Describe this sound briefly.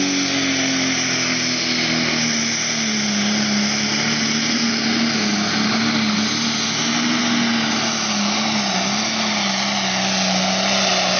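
Pro stock pulling tractor's turbocharged diesel engine running flat out as it pulls the sled down the track.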